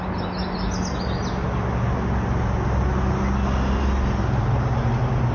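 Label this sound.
engine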